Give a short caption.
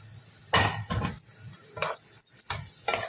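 A spoon stirring thick semolina-and-jaggery halwa in a metal pot, scraping the bottom in about six irregular strokes. The halwa is being roasted and kept moving so it does not stick while the last of the water cooks off.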